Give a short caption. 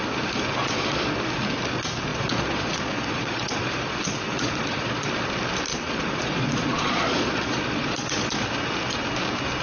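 Irregular small metallic clicks and ticks of a lock pick and tension wrench working the pins inside the keyway of a CISA 220/50 pin-tumbler padlock loaded with spool pins, during single-pin picking.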